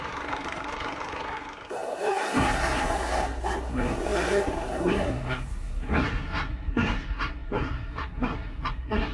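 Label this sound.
toy train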